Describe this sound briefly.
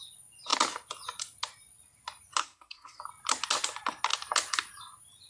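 Scissors cutting a thin clear plastic cup: irregular crackling and snipping of the brittle plastic, in loud clusters of clicks with gaps between.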